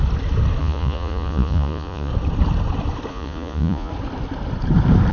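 Wind buffeting an action camera's microphone: a loud, low rumbling noise that rises and falls in gusts.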